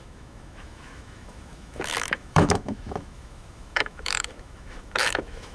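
Socket ratchet undoing a lawnmower wheel nut: a sharp knock about two and a half seconds in, then short bursts of ratchet clicking with each back-swing of the handle.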